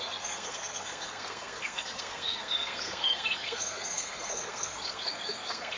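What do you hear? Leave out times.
A dense chorus of many small songbirds chirping and trilling, overlapping without pause, over a steady hiss of running water.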